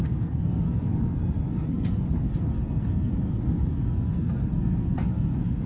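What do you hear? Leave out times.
Steady low rumble of a jet airliner's cabin in flight: engine and airflow noise heard from a window seat.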